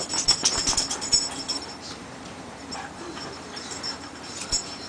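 Two puppies play-fighting on a bed: scuffling and rustling on the bedding, with a flurry of quick sharp clicks in the first two seconds and quieter scuffling after, one more click near the end.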